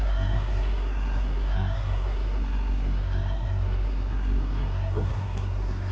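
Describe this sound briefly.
Takeuchi TB235-2 mini excavator's diesel engine running steadily, with a hydraulic whine that comes and goes as the machine works its boom and bucket to pull itself free of mud.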